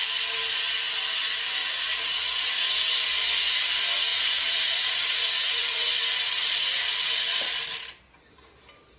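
Entidade Paimon BMX cassette hub freewheeling as the rear wheel is spun by hand: its six spring-loaded pawls click so fast they blur into a steady ratcheting buzz. This is the hub's stock, unmodified sound. It cuts off suddenly about seven and a half seconds in.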